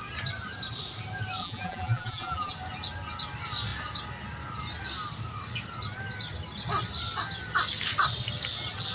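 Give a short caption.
Outdoor rural ambience: small birds chirping repeatedly over a steady high-pitched insect drone.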